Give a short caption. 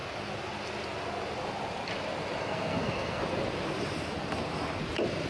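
Ford Ranger's 4.0-litre V6 idling steadily, heard around the tailpipe and along the side of the truck.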